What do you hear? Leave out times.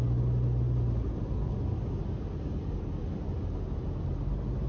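Car driving on a wet road, heard from inside the cabin: a steady low rumble of engine and tyres.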